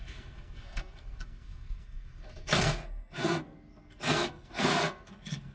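A cordless ratchet runs in four short bursts of about half a second each, turning a hydraulic-line fitting. Light metal clicks of handling come before the bursts.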